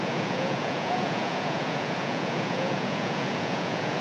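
Whitewater rapids rushing: a steady, even noise of churning river water.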